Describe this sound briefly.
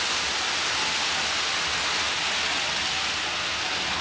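Crushed-stone ballast pouring out of the bottom doors of moving Herzog ballast hopper cars onto the track bed: a loud, steady rushing hiss like a waterfall, over the roll of the train.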